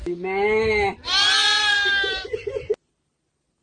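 Cat yowling: two long drawn-out calls, the second higher-pitched than the first, trailing into a short warble. The sound cuts off suddenly about two and a half seconds in.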